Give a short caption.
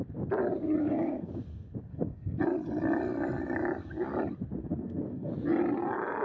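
A couched female dromedary camel bellows over and over while a bull mounts her during mating.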